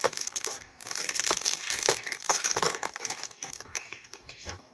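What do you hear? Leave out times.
Thin clear plastic bag crinkling as small plastic building bricks are handled and shaken out of it, with light clicks of the pieces.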